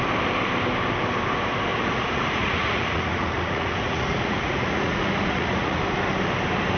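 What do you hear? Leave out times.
Boeing 747-8's GEnx jet engines running steadily: a wide, even hiss with a faint whine in it.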